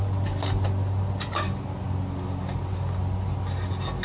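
Scattered small clicks and taps from a plastic squeeze bottle of epoxy hardener being squeezed into a small mixing cup, over a steady low hum.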